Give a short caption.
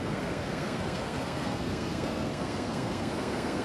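Ocean surf breaking and waves washing up over the sand, a steady rushing noise.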